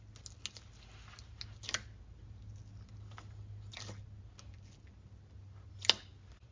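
Fingers poking and pressing into clear slime mixed with polymer-clay sprinkles: scattered faint sticky clicks and pops, the loudest about five and a half seconds in.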